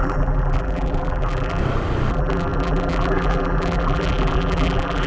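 Bajaj Pulsar 135LS single-cylinder motorcycle riding through town traffic. Steady wind rumble on the camera's microphone mixes with the engine and the surrounding road traffic.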